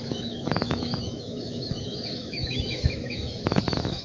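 Small birds chirping busily in short, high, rapidly repeated notes, with a few clusters of sharp clicks about a second in and again near the end.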